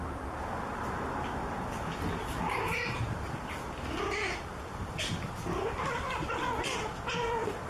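Eight-week-old Pomeranian puppies yipping and whining as they play, in three spells of short high calls, with a few sharp clicks among them.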